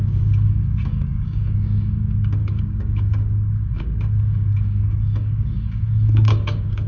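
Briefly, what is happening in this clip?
A hand tool clicking and scraping against metal fittings at the base of an outdoor air-conditioning condenser, many small irregular clicks over a steady low hum.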